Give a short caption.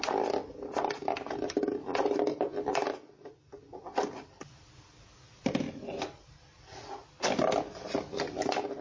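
A small ball rolling and knocking around a cardboard pinball board: runs of rattling clacks against the cardboard walls and flippers.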